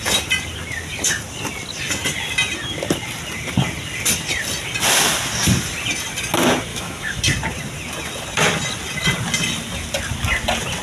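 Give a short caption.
Iron bar jabbing and prying at a loose black sand cliff face: scattered irregular knocks of metal on sand and stones, with sand and gravel sliding down.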